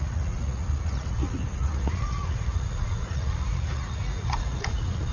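Outdoor ambience: a steady high insect drone over a low rumble, with one short bird call about one and a half seconds in and two faint clicks near the end.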